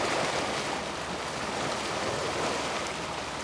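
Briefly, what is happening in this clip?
Wind and sea noise on a sailboat's deck, a steady rushing with wind buffeting the microphone.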